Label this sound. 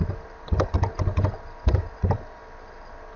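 computer keyboard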